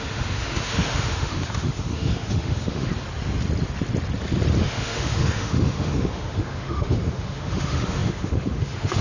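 Wind buffeting the microphone in a loud, uneven rumble, over the wash of small waves on a pebble shore.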